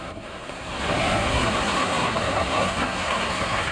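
Landslide: rock and earth debris crashing down a hillside onto a road, a dense rushing rumble that swells over the first second, holds loud, and cuts off abruptly near the end.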